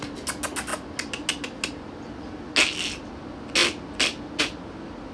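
Baby monkey handling things on a tabletop: a rapid run of small clicks and taps, then four short rustling scrapes, the last three in quick succession.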